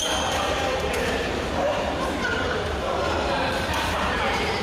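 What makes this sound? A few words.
badminton racket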